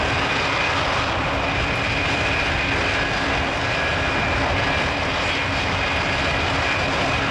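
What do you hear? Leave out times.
The four Pratt & Whitney F117 turbofan engines of a C-17A Globemaster III transport running on the ground: a loud, steady rushing jet noise with a high steady whine over it.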